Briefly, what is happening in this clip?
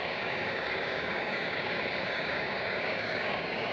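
Handheld butane gas torch burning with a steady hiss as its flame scorches a wooden handle.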